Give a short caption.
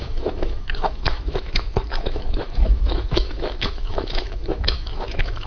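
Close-miked biting and chewing as meat is eaten off a glazed fried pork rib, with dense, sharp mouth clicks throughout.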